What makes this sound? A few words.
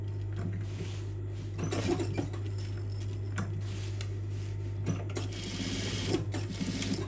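sewing machine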